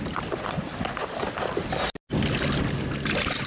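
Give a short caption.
Choppy water lapping against a kayak's hull in a stiff wind, with scattered small knocks and clicks.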